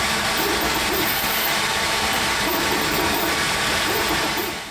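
Creality Ender 3D printer running mid-print: a steady whir of cooling fans with the stepper motors' short, shifting whining tones as the print head moves. It fades out near the end.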